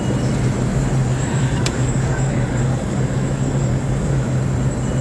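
Steady low hum of vehicle noise, with a faint high whine near the start and end and a single sharp click about two seconds in.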